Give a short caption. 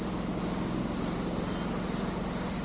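Small gasoline engine of lawn-care equipment running under load, its speed wavering.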